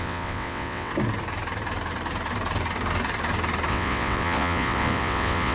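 HMT 5911 tractor's three-cylinder diesel engine idling with a steady low knocking hum, growing gradually louder. A short falling tone sounds about a second in.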